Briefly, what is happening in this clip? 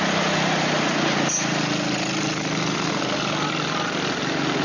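Kobelco SK200 hydraulic excavator's diesel engine running steadily, mixed with road-traffic engine noise.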